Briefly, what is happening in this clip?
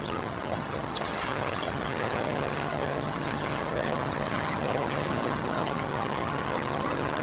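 Small waves lapping and splashing at the water's edge of a calm tidal bay, a steady fine watery crackle.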